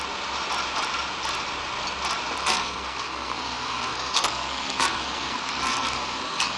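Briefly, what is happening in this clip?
Engine of a rail-mounted track-maintenance machine running steadily under load, with sharp knocks and clanks at irregular intervals as its hydraulic heads work on the rail and tie plates.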